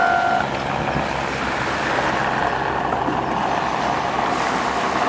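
Japanese railway level-crossing warning bell ringing, which stops about half a second in as the crossing clears after the train. A steady rushing noise carries on behind it.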